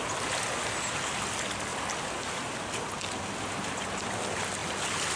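Steady shoreline ambience: sea water washing against rocks and a seawall, with some wind and a faint low hum underneath.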